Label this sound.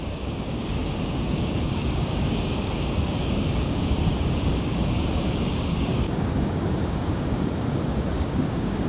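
wind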